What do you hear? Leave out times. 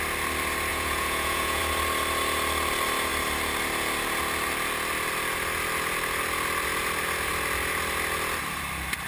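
Go-kart engine heard onboard under throttle, over a steady rush of wind noise.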